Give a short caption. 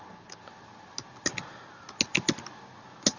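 Computer keyboard keys being typed: about eight faint, sharp key clicks in small, uneven groups, with near silence between them.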